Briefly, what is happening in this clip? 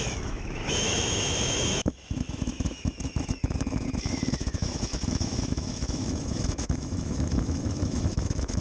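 RC plane's motor and propeller whining in flight with heavy rushing air noise; the whine rises and falls in pitch with the throttle.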